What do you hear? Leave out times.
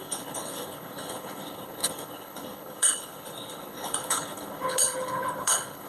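A metal spoon stirring a potato-and-chickpea chaat in a glass bowl: soft scraping broken by several sharp clinks against the glass, one of them ringing briefly.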